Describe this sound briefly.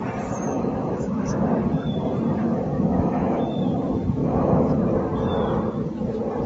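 Outdoor background noise.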